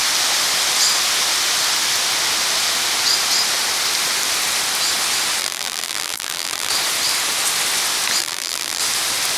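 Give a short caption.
Heavy rain falling steadily on a grass lawn and trees, an even hiss.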